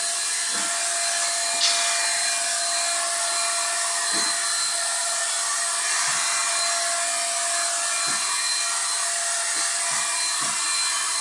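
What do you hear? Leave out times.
Corded handheld electric power tool running continuously on a wooden cabinet.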